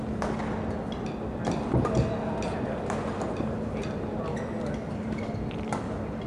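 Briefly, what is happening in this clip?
Badminton doubles rally in a sports hall: scattered sharp clicks of racket hits on the shuttlecock and players' footwork on the court, over a steady low hum.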